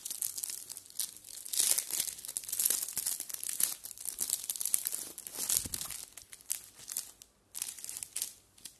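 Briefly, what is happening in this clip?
Clear plastic packaging crinkling and rustling in bursts as it is handled and pulled open.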